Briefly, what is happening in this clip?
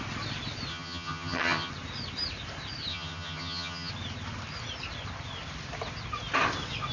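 Birds chirping continuously in quick short calls, while five sharp knocks sound as the trap is handled.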